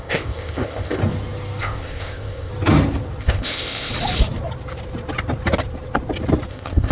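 Hinged glass front panel of an Akpo range hood being shut with a sharp knock about two and a half seconds in, followed by a brief hiss and then light taps and rubbing as a cloth and hand work over the glass, over a steady low hum.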